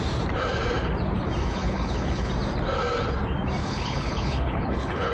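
A man sniffing an unlit cigar held under his nose, taking in its pre-light aroma: three short sniffs a little over two seconds apart, over a steady faint outdoor background hum.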